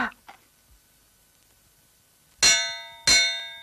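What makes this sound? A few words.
bell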